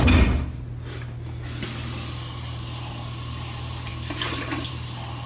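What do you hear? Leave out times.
Cups and dishes knocking and clattering.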